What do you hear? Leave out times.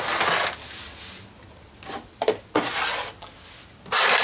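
Small metal parts clinking and clicking as they are picked up and set down on a steel workbench, with a few bursts of rustling from handled packaging and a rag.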